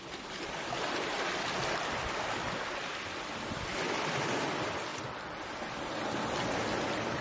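Sea waves washing against rocks, a steady rushing that fades in over the first second and swells and eases every two to three seconds.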